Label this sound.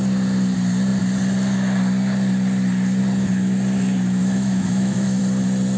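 rally car engine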